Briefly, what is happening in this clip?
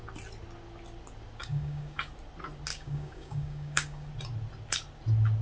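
A person chewing a soft steamed bun (hoppang) with the mouth closed: faint wet mouth clicks and smacks scattered throughout, over a faint low hum.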